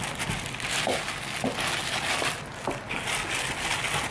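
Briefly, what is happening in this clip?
A gloved hand mixing and packing green onions in wet red pepper seasoning: a steady crinkling and squelching of the plastic glove and stalks, with occasional knocks against a stainless steel bowl and a plastic container.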